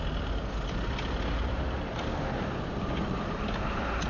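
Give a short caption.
Road traffic in a city: motor vehicles running and passing, heard steadily from a road bike on the move.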